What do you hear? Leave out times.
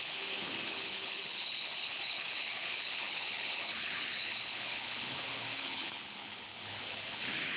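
A loud, steady hiss of rushing air.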